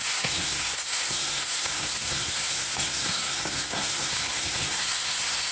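Sliced ginger, onions, garlic, red peppers and tomatoes sizzling in hot oil in a wok, stirred with a wooden spatula that scrapes and taps against the pan now and then.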